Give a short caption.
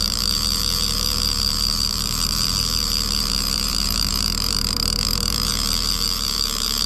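Boat engine running steadily at trolling speed.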